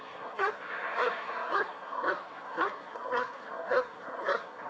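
Male German Shepherd Dog barking steadily at a helper holding a padded protection sleeve, as in a hold-and-bark, with short barks at an even rhythm of about two a second.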